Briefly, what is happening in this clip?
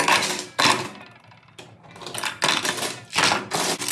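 Loose plastic LEGO bricks clattering as handfuls are scooped off a table and dropped into a plastic bin: rapid runs of clicking with two short pauses.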